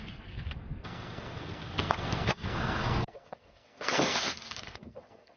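Car tyre rolling over and crushing small objects, one after another in short clips cut together: cracking, breaking and crunching, with the loudest break about three and a half seconds in.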